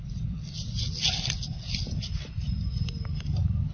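Dry leaf litter crackling and rustling as a macaque moves over it, with scattered clicks and a steady low rumble underneath.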